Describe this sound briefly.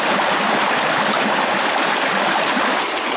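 Small river running.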